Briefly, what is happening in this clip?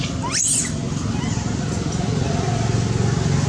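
Long-tailed macaque screaming: two high-pitched squeals that rise in pitch.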